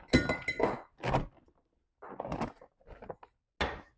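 A shopping bag rustling and crinkling in short irregular bursts as items are pulled out of it, with a few dull thuds of things set down on a kitchen countertop.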